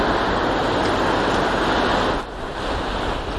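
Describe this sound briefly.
Steady rushing of water and wind as a container ship passes close by, its bow wave breaking along the hull, with a faint low engine hum beneath.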